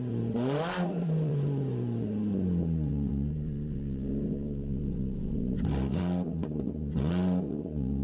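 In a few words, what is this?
car engine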